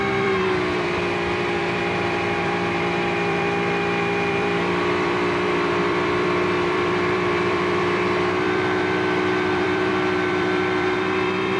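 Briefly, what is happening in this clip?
Speedboat engine running steadily at speed, heard from on board.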